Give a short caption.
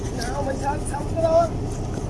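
People talking in the background in short snatches, over a steady low rumble.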